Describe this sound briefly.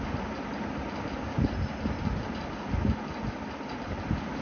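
Steady low rumbling background noise throughout, with no clear separate events standing out.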